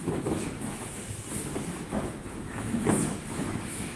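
Karate sparring on foam mats: irregular thuds of strikes and footfalls over a steady low rumble.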